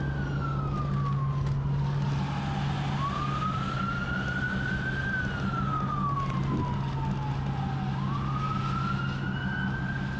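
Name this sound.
police siren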